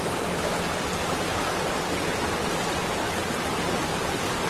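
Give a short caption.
Even, unchanging rush of running water, like a waterfall.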